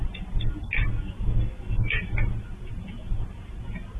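Tabby cat eating from a bowl inside a wire cage trap, chewing with a few sharp clicks, the clearest about one and two seconds in.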